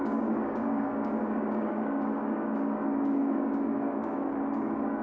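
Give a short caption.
Large Chau gong played continuously with a felt mallet: a dense, steady wash of overlapping tones, heaviest in a low hum, kept going by soft, evenly repeated strokes.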